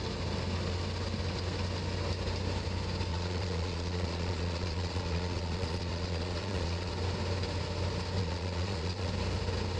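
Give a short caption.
Tracked mobile crushing plant running.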